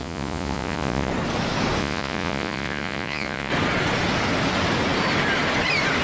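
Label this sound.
ocean waves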